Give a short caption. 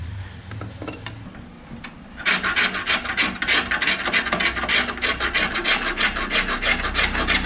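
Sandpaper worked by hand over the flaking old paint of a turned wooden cot post, in fast back-and-forth rasping strokes.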